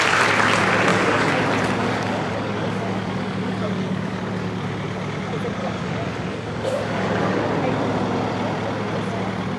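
Applause dying away at the start, then a Mercedes Sprinter minibus engine running with a steady low hum as the minibus drives slowly through a car park.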